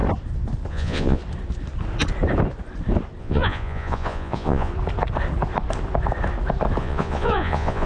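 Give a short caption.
Horse cantering cross-country, its hoofbeats thudding on a dirt and grass track, with wind rushing over a helmet-mounted microphone.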